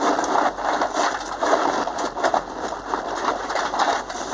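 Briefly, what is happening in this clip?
Subaru Impreza's flat-four engine driven hard on a loose dirt course, heard from inside the cabin. A constant crackle and rattle of gravel and stones striking the car's underside runs over the engine sound.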